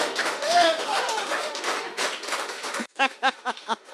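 Audience applauding, a dense round of clapping that cuts off about three seconds in. A woman then laughs in short rhythmic bursts.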